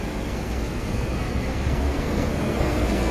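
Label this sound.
background noise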